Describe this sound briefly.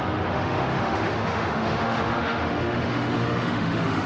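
Big motorcycle engines running steadily, a continuous drone whose pitch shifts slightly now and then.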